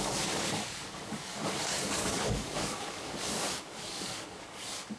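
Movement noises: clothing rustling and footsteps as a person crosses a room and sits down on a bed, with a soft thump about two and a half seconds in.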